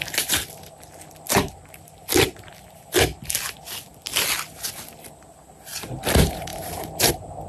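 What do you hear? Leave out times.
Glossy slime being squeezed and stretched by hand, giving an irregular series of sharp crackling pops and clicks from trapped air.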